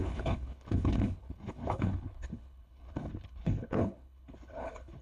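Irregular knocks and clatters of wooden pieces and other objects being handled, the sharpest and loudest about four seconds in.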